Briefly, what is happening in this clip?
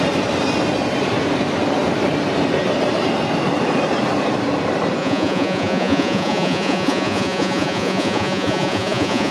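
Freight train cars rolling past: a steady rumble of steel wheels on rail with a clickety-clack over the rail joints.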